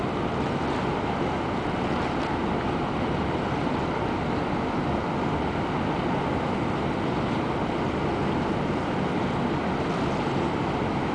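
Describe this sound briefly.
Steady, unbroken drone of ship engines mixed with water noise, with no distinct events.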